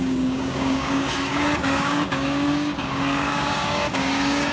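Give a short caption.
V6 Nissan Pintara engine held at high, mostly steady revs during a burnout, its pitch dipping briefly now and then, over the hiss of the spinning, smoking rear tyres.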